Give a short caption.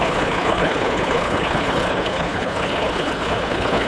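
Heavy diesel engines of a mini crawler bulldozer and a stuck dump truck running steadily.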